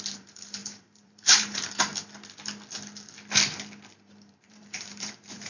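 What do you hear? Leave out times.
Foil Pokémon TCG booster pack wrapper being torn open and crinkled by hand.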